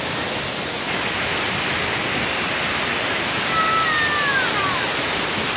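Steady rush of water from a waterfall and the rocky rapids below it. Its tone shifts slightly about a second in.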